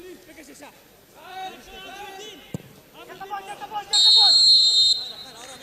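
Referee's whistle blowing for full time: one loud, steady blast about a second long, a little past the middle, over faint shouting voices from the pitch.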